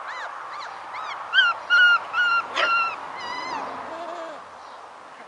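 Month-old Dobermann puppies yelping: a quick string of about eight short, high-pitched yips, loudest in the middle, followed by a lower whine.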